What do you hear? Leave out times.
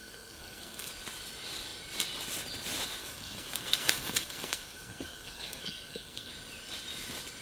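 Forest ambience: birds chirping over a steady high tone, with scattered clicks and rustles.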